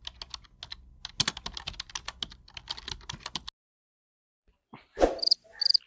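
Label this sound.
clicking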